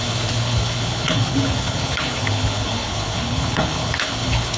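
Vinyl trim strip of a Kinro window being pressed by hand into the frame, giving four sharp clicks, two close together near the end, over a faint low steady hum.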